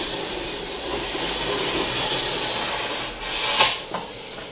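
Craft knife blade drawn along a straight edge through thick XPS foam board, a steady scratchy rubbing that stops about three seconds in. A brief light knock follows near the end.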